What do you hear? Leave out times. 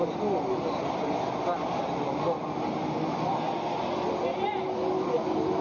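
Heavy diesel dump trucks running through a tight hairpin bend, their engines a steady dense rumble, with short horn toots now and then and people's voices over the traffic.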